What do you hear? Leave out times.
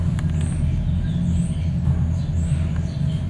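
Steady low hum of room noise with faint, high-pitched chirps or squeaks recurring throughout.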